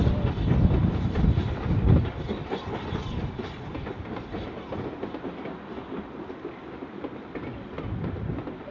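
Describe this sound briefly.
Steam locomotive hauling a passenger train along the line.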